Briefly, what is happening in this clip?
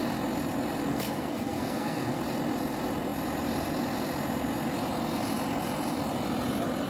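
Handheld gas torch on a canister burning with a steady, even rushing noise while heating a copper pipe tee joint for brazing.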